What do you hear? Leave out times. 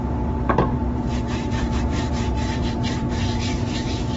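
Dried oregano crumbled between the fingers over a bowl.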